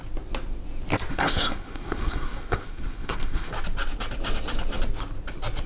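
Kitchen knife scraping and cutting at the plastic film sealing a plastic food tray, with fingers picking at the plastic: irregular small scratches and clicks, a couple of louder strokes about a second in.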